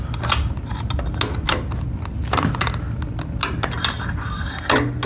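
Irregular light metallic clicks and taps as an oil-pump priming shaft is lowered through the distributor bore of a big-block Ford V8 and fished onto the oil pump drive.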